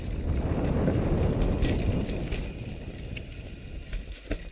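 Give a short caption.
Mountain bike rolling fast down a rocky dirt trail: wind rumbling over the microphone in swells that rise and fall with speed, over the crunch of tyres on gravel and the rattle of the bike.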